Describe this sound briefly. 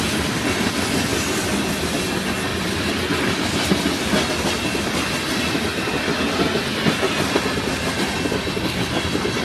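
Loaded coal train cars rolling past: a steady rumble of steel wheels on rail with a continuous clickety-clack of wheels over the rail joints.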